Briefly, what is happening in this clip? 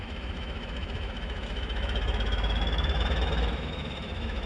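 Diesel engines of two coupled shunting locomotives, a CP 1400-class and a CP 1150-class, running under power as they pull away and draw near, growing steadily louder.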